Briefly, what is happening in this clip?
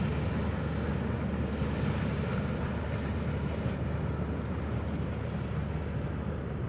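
Diesel engine of a passing inland motor cargo ship running with a steady low drone, over a hiss of water wash.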